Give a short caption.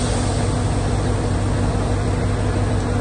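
Scania truck's diesel engine running steadily to power the hydraulics of its truck-mounted knuckle-boom crane as the crane lifts a load.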